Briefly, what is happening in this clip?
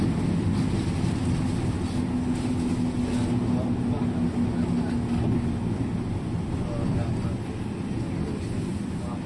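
Steady engine drone and road noise heard inside the cabin of a moving vehicle, with a small knock late on.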